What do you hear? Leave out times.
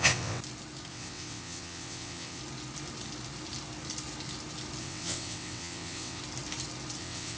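Egg frying in a nonstick pan: a steady sizzle with scattered sharp pops over a low steady hum.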